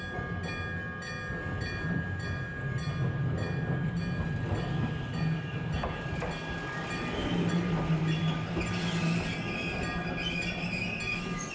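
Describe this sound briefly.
Randen (Keifuku Electric Railroad) tram pulling into the platform: the rumble of its wheels on the rails grows louder as it nears.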